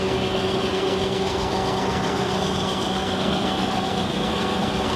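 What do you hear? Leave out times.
Detroit Diesel 8V-71N two-stroke V8 diesel running steadily on a triplex pump skid.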